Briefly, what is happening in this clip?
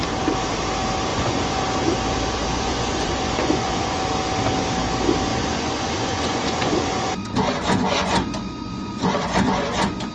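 Production printer running steadily with a faint steady tone, feeding printed sheets out into its exit tray.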